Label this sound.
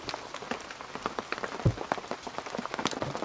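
rain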